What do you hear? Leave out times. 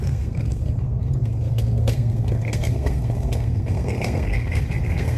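A child's balance bike rolling slowly over a concrete driveway, with small irregular clicks and scuffs from the wheels and shoes over a steady low rumble.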